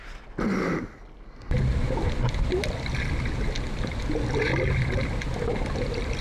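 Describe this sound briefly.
Water sloshing and splashing around a waterproof action camera as a surfer paddles on his board, the sound muffled whenever the camera dips under.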